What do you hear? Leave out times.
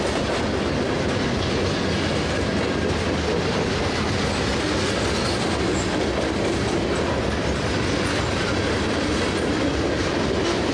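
Freight cars of a mixed freight train (covered hoppers, boxcars, centerbeam lumber cars) rolling past close by: a steady loud rumble of steel wheels on rail, with irregular knocks as the wheels cross rail joints.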